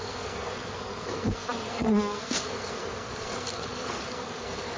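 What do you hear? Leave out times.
Honeybee swarm buzzing in a steady hum while it is shaken from a tree into a hive, with single bees flying close past the microphone again and again.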